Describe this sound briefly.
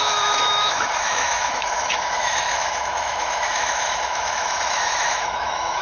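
Hydraulic pump of a radio-controlled Bruder CAT 325D model excavator running steadily, with a whine rising over it in stretches as the valves work the boom, stick and bucket.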